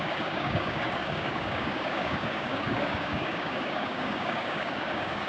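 Steady rushing noise with a few soft, low knocks.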